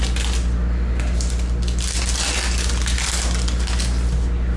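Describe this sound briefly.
Foil trading-card pack wrappers crinkling and tearing as packs are opened by hand, in irregular bursts, over a steady low hum.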